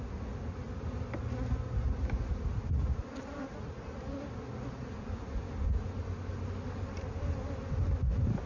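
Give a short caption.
Honey bees buzzing steadily at a hive entrance.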